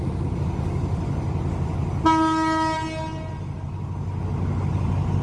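A diesel locomotive horn sounds one blast about a second long, about two and a half seconds in, over the steady low rumble of an idling diesel train standing at the platform.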